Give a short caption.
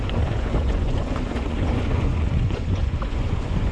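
Wind rushing over the microphone and knobby tyres rolling over a dirt trail as a mountain bike is ridden along at speed, with short clicks and clatter from the bike over bumps.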